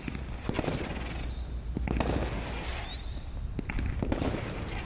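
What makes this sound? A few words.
fireworks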